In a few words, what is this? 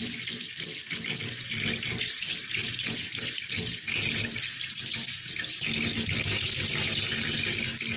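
running tap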